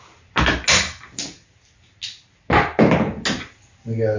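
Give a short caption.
Sharp separate clacks of dice and clay chips on a felt home craps table: dice thrown against the studded rubber back wall and chips being set down, about five distinct knocks over the stretch.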